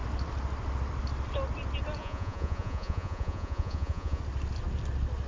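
Motor scooter's engine idling steadily, with a faint regular tick a little more than once a second.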